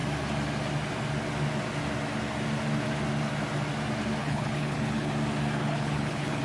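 Window fan running steadily: a low motor hum with the rush of moving air, over the even hiss of steady rain.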